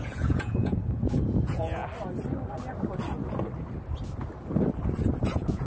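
Wind buffeting the microphone on a small boat at sea, a gusty low rumble with water washing against the hull. A few sharp knocks sound through it.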